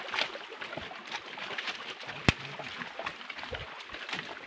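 Footsteps over the wet stones and shallow water of a rocky creek bed, with light splashing and scattered knocks of stone. One sharp click stands out about halfway through.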